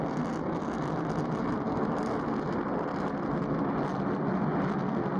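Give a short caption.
Rockwell B-1B Lancer's four afterburning turbofan engines running at full afterburner through the takeoff roll and climb-out: a loud, steady jet roar.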